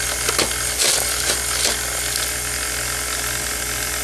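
Small battery-powered motor of a KollerCraft gravel siphon humming steadily underwater while it vacuums aquarium gravel. Several sharp clicks in the first couple of seconds, the loudest about a second in, are gravel and debris knocking inside the clear plastic tube as they are sucked up.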